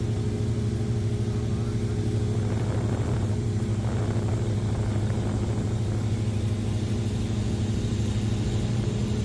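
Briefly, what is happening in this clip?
Cessna 172's piston engine and propeller running steadily in level flight, heard inside the cabin as one even low hum.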